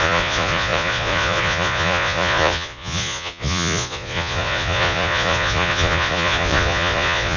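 Wooden spoon stirring fast through thick, crystallizing maple syrup in a stainless steel pot, a steady rough churning and scraping. It pauses briefly about two and a half seconds in and stops near the end. This is the last stage of making maple sugar, stirring hard to drive off the remaining moisture.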